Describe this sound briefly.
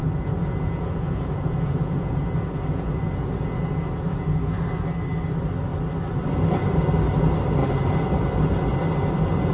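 Steady low machine hum of workbench equipment, made of several fixed tones.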